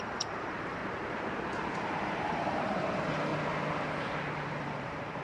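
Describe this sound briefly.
Road traffic noise: a motor vehicle passing.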